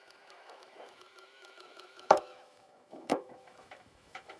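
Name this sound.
revolver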